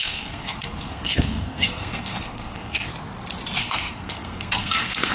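Disposable flint lighter being struck, with three sharp clicks of the spark wheel in the first second and a half. Fainter irregular ticks follow as the flame is held to a wrapped fire-lighter cube in a steel firebox.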